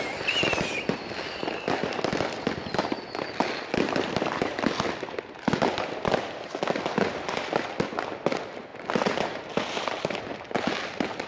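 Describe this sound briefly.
Fireworks going off thick and fast: a dense run of bangs and crackles throughout.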